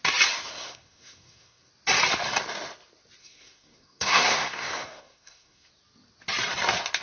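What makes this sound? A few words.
scraping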